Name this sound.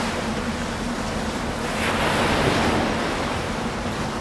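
ocean waves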